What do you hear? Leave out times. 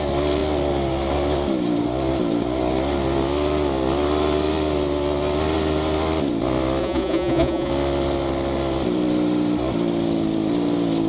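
Off-road racing engine running hard at speed, its pitch repeatedly rising and falling with throttle and gear changes, over a steady hiss.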